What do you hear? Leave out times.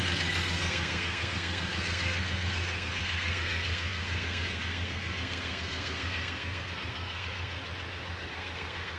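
Diesel locomotive of an Amtrak California passenger train moving away, its low engine drone and the rumble of the wheels on the rails fading steadily.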